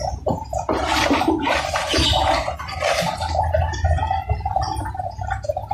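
Rustling and scraping of a paper air filter element and its cardboard box being handled close to the microphone, loudest in the first half.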